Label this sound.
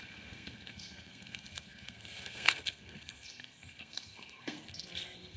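outdoor ambience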